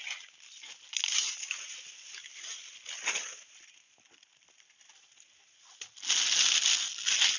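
Footsteps brushing through undergrowth and dry leaf litter, then from about five and a half seconds in, a clear plastic bag rustling and crinkling loudly as it is handled.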